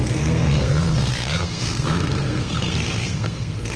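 Motocross dirt bike engines revving hard, their pitch rising and falling again and again as the riders work the throttle over the track.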